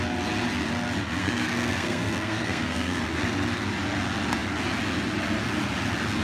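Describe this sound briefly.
Motocross bikes racing on a dirt track, their engines revving up and down as riders go past and over the jumps.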